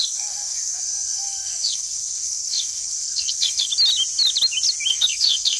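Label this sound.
white-eye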